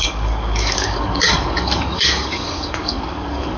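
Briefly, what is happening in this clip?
Crisp fried onion fritters (piyaji) being broken apart by hand and eaten, with crunching and chewing.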